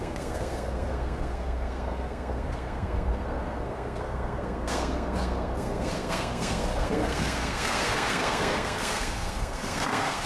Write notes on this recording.
Listerning to recycling #WLD2018